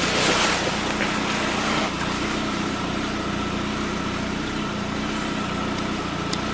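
A steady mechanical hum with a faint high steady tone, and a sharp knock right at the start followed by a few light handling knocks and rustles.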